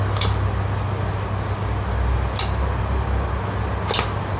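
Clear-glue water slime being pressed and poked by fingers in a foil tray, giving four short, sharp wet clicks spread over the few seconds.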